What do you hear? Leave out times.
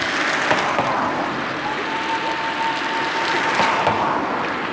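Ty2 steam locomotive approaching with its train.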